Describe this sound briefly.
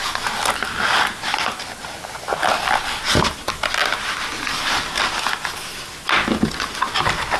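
Rustling and sliding of a leather notebook cover and its paper inserts being handled and fitted, with scattered sharp taps.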